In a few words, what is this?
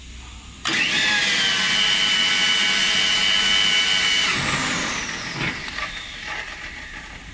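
rebar bender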